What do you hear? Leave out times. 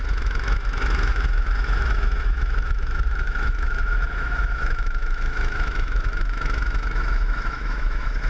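Go-kart engine running hard at a steady, high note with small rises and falls through the corners, with a constant deep wind rumble on the onboard microphone.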